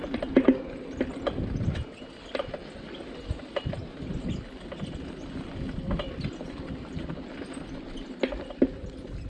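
BMX bike riding over a rough, cracked road and dirt path: steady tyre noise, with the bike rattling and knocking at irregular moments over bumps.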